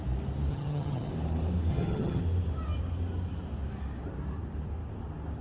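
Low rumble of passing street traffic, swelling about one and a half seconds in, with a few faint high chirps near the middle.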